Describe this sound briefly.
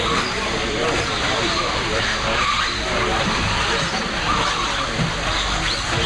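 1/10-scale electric 2WD RC buggies racing on a dirt track: a steady mix of motor whine and tyre noise, with voices in the background.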